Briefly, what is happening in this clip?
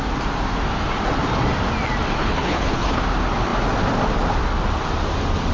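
City street traffic.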